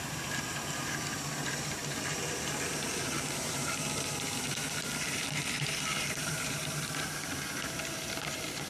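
Brass model locomotive running along the track, its motor and wheels giving a steady hiss that swells as it passes close and fades as it moves away, with sharp clicks as the wheels cross rail joints near the middle.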